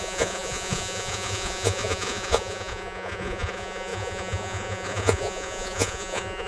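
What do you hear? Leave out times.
Stainless steel mixer-grinder jar and lid being handled and thick lemon paste scraped with a spoon, over a steady background hum.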